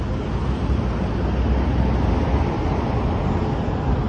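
Outdoor street noise: wind buffeting the microphone with a steady low rumble, over road traffic passing.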